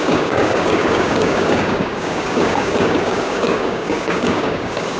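Many New Year's Eve fireworks and firecrackers going off across a city at once: a dense, unbroken crackle of pops and bangs, with one sharper bang about half a second in.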